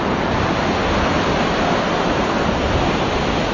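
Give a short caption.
Small waves breaking and washing up a sandy beach, a steady rush of surf, with wind rumbling on the microphone.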